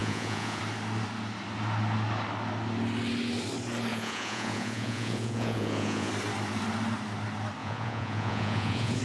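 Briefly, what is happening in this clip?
Diesel racing trucks' engines passing by one after another, their pitch rising and falling with gear changes and throttle, each truck swelling as it goes past.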